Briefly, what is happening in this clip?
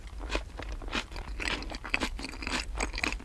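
Close-miked chewing of a soft corn bread filled with sweet corn and cream, a dense stream of small wet clicks, smacks and light crunches.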